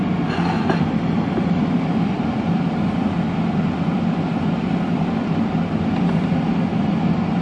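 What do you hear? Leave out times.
A steady low hum of a running fan or motor.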